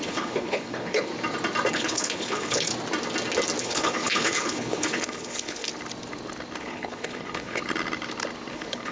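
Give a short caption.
Raccoon clambering on a metal shepherd's hook pole and handling hummingbird feeders.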